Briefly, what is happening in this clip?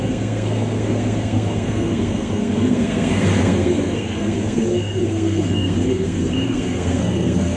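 Steady low rumble of a moving vehicle, with the engine's hum shifting slightly as it runs.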